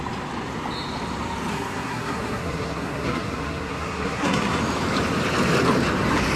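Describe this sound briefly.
Road traffic: cars and MTA city buses driving past with engine and tyre noise.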